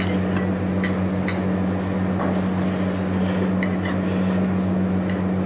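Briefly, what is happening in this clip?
Scattered light clinks and taps of kitchen utensils against dishes and a cutting board, over a steady low hum.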